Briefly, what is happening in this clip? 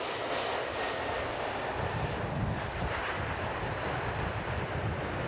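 Jet airliner's engines running as it flies by.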